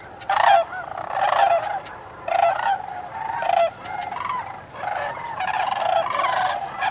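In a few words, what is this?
sandhill crane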